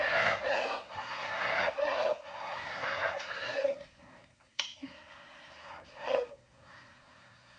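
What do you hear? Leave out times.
A person blowing hard breaths across wet acrylic pour paint, a run of about seven long, hissy blows with short pauses between.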